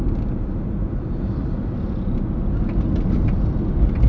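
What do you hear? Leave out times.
Road and tyre noise of a Toyota Prius in motion, heard inside the cabin: a steady low rumble.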